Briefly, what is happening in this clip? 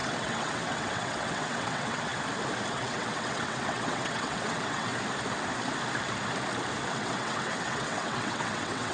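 A small, shallow forest stream running over rocks and spilling down a little cascade: a steady, even rush of water.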